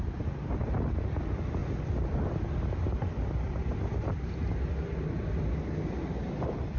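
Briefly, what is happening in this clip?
Wind buffeting the microphone on a moving motorcycle, with the motorcycle running underneath.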